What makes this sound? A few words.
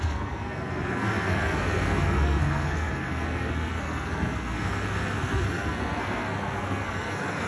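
garbage truck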